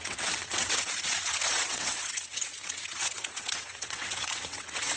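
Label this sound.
plastic bag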